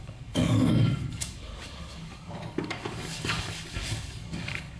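A man briefly clearing his throat about a second in, followed by faint scattered rustles and ticks.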